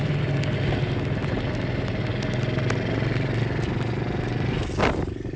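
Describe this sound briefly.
Apollo dirt bike's small single-cylinder engine running while being ridden, its pitch rising and falling a little with the throttle.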